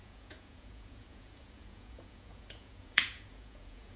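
Three short, sharp clicks over quiet room tone, the last one, a little before the end, the loudest.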